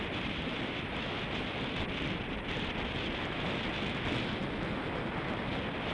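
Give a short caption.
Wind blowing over the microphone of a camera on a moving road bicycle: a loud, steady rush of noise.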